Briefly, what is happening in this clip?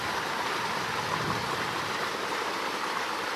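Thunderstorm: thunder rumbling.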